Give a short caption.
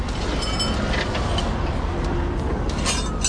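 Heavy vehicle running: a steady low rumble of engine and road noise.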